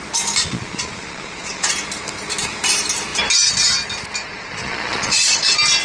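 Jagged pieces of metal strike debris clinking and scraping against each other and the asphalt as they are handled and laid out. The clinks come irregularly, loudest about three seconds in and again near the end.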